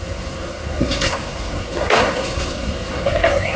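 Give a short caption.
Potatoes being cut by hand with a small knife, with a few sharp clicks and knocks as the cut pieces drop into a steel bowl.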